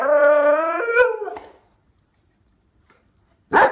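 Bernese mountain dog puppy giving one long, wavering, howl-like call lasting about a second and a half, then, after a pause, a single short, sharp bark near the end.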